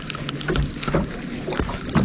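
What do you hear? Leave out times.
Handling noise as a just-landed largemouth bass is gripped and unhooked in a boat: a few sharp knocks and clicks over quiet rustling.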